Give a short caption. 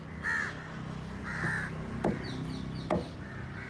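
Large knife chopping through a yellowfin trevally into a wooden cutting table.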